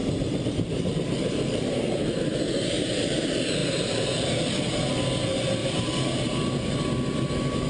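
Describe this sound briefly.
Helicopter engine and rotor running steadily on the ground: a loud, even rumble with a faint steady whine above it.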